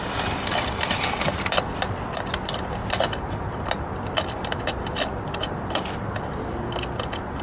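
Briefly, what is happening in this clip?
Light metal chain links and a metal snap clip clinking and rattling as they are fastened, with many irregular sharp clicks.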